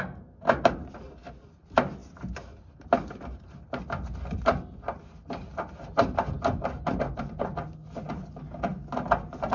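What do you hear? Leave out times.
Knocks, clicks and rattles of a draft inducer motor and its hose being handled and fitted in a furnace cabinet by gloved hands.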